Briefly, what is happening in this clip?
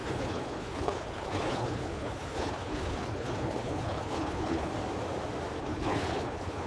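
Freight train of autorack cars rolling across a steel deck bridge overhead: a steady rumbling roar of steel wheels on rail, with a few louder clacks.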